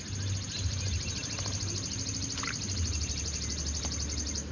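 A bird's high, rapid, dry trill held for about four and a half seconds, with a low wind rumble underneath and one brief click about halfway through.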